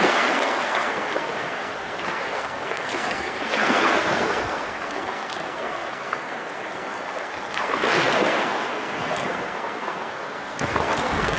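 Small waves washing in shallow water, swelling and fading about every four seconds. Near the end, wind starts buffeting the microphone.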